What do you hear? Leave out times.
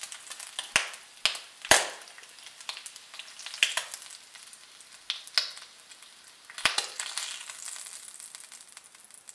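Thin bacon slices frying in hot fat in a frying pan.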